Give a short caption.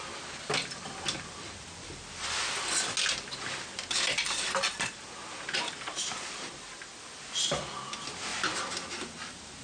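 Irregular clicks, clinks and light rubbing of small hard objects being handled.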